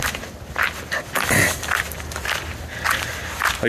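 A person's footsteps at a walking pace, a short step sound roughly every half second, with a spoken word near the end.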